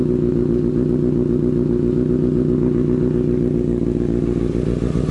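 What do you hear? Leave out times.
Kawasaki ZX-6R 636 inline-four idling steadily through a RACEFIT slip-on exhaust.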